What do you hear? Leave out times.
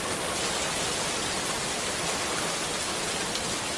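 Steady rain, a continuous even hiss that holds the same level throughout.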